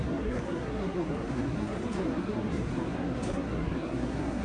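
Steady low rumble inside an R143 subway car standing at the platform, with a short thud at the very start as the doors close.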